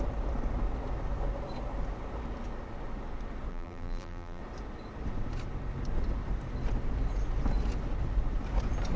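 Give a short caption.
A vehicle driving slowly over a rough desert gravel track, heard from inside the cabin by a dashcam: a steady low rumble of engine and tyres with scattered clicks and rattles.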